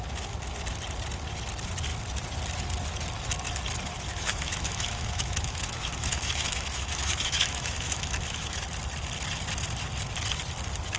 Tempelhofer Feld, Berlin, Deutschland - dry leaves in the wind
sound of dry oak leaves in the wind and traffic hum of the nearby motorway, on a bright winter day, Tempelhof, old airport area.
(SD702, AT BP4025)